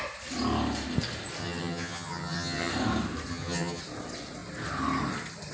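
Young pigs grunting in a pen, several calls one after another, with a short sharp click about half a second in.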